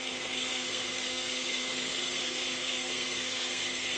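Countertop blender motor running steadily at full speed, blending a shake of ice cream, berries and milk, with a constant hum and a high whirr.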